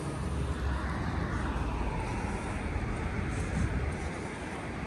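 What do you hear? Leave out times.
A car passing by on a road.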